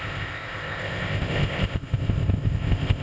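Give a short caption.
A tricopter's three electric motors and propellers whine steadily, heard from the camera on board the craft.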